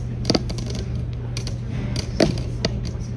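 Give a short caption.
A few scattered sharp knocks and clicks.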